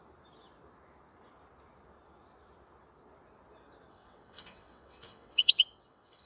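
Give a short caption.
European goldfinch calling.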